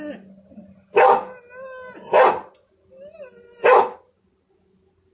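A dog barking four times, about a second and a half apart, with softer whining between the barks.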